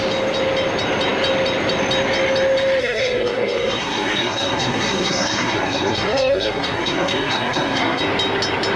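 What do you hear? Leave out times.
VIA Rail LRC passenger train passing at speed: a loud, steady rush of wheels on rail.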